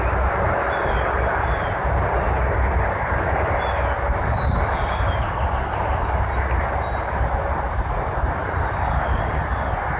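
Small birds giving short, high chirps again and again, in a quick run about four to five seconds in, over a steady outdoor background noise with a low, unsteady rumble.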